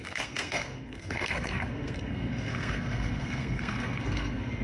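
Ice in a plastic cup clinking and crackling under a metal spoon, a few sharp clicks in the first two seconds. Then a drink is poured from a carton over the ice, a steady pouring hiss.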